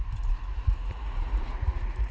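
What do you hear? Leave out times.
Irregular low thumps and rumble of a body-worn action camera being jostled with each step of a walk along a pavement.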